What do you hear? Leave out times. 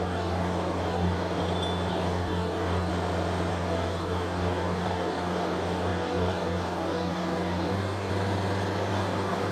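Bobcat skid-steer loader's diesel engine running steadily, powering the hydraulic drive head.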